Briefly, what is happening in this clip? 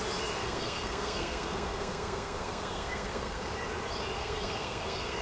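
A honeybee colony buzzing steadily in a low hum over the open, freshly smoked hive frames.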